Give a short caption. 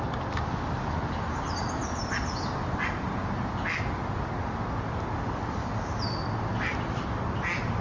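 Duck quacking.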